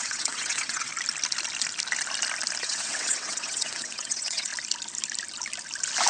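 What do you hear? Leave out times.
Small moorland stream trickling and splashing over mossy rocks, with a soft water flask held in the flow to fill.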